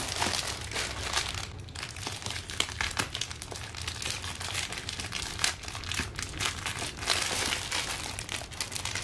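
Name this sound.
plastic wrap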